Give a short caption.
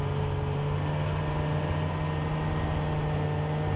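Snowmobile engine running steadily at cruising speed.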